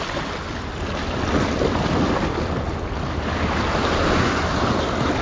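Sea surf washing in: a noisy wash that swells from about one and a half seconds in, with wind rumbling on the microphone.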